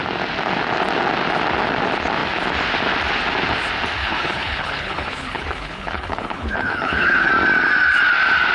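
Fireworks crackling and hissing, a dense patter of small cracks from falling crackle stars. About six and a half seconds in, a loud steady high whistle starts and holds, sinking slightly in pitch, as a fountain fires at water level.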